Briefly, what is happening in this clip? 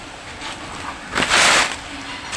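Crisp fried banana chips rustling and crackling as a hand stirs through them in a plastic basket, in two short bursts.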